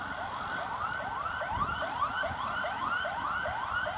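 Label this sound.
siren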